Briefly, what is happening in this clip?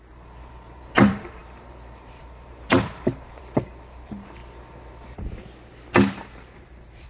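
Repeated axe blows biting into an oak log as a railroad tie is hewn by hand.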